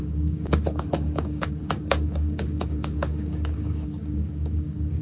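Fingertips patting and tapping skin on the face during a skincare routine: a quick run of about fifteen light taps between about a half and two and a half seconds in, over a steady low hum.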